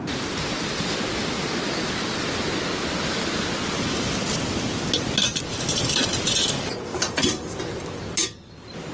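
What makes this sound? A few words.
cookware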